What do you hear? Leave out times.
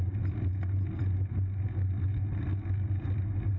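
Loud, steady low rumble of road vibration and wind picked up by a seat-mounted GoPro Hero 2 in its housing while the bicycle rides through wet city traffic.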